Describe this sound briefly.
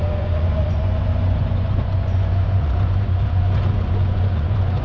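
Honda Pioneer 1000-5 side-by-side driving over sand dunes, its parallel-twin engine running steadily under load with a deep drone and a wavering whine above it, heard from inside the open cab.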